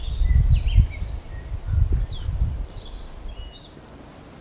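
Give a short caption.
Small birds chirping and singing in woodland, many short high calls overlapping, with wind gusting on the microphone as a low, uneven rumble.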